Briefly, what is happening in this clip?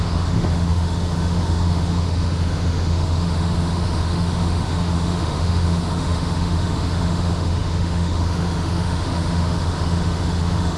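Heavy diesel engine of a Western Star 9055XL rotator wrecker running steadily at a constant speed.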